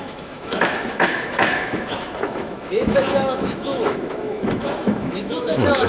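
Boxing gloves landing in a close-range exchange: three sharp smacks in quick succession about half a second in. Voices then call out from ringside.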